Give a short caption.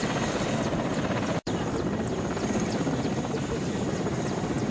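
Mil Mi-8-family military helicopter landing.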